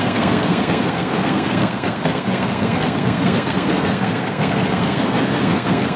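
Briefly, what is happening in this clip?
Massed voladores (Asturian stick rockets) firing in an unbroken barrage. Countless launches and bangs blur into one steady, dense crackling roar that never lets up.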